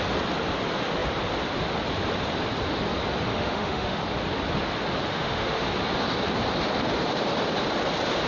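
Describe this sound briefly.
Atlantic waves breaking and washing among rocks.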